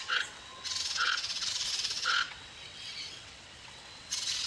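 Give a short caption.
Toco toucan calling.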